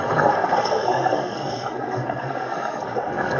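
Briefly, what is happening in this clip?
Underwater sound in the sea.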